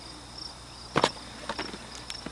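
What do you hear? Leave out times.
A few light clicks and scrapes from handling a cardboard ammunition box.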